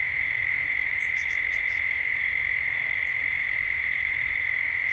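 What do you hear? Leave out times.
Dense chorus of cicadas droning at one steady high pitch without a break, with a few faint short high chirps over it.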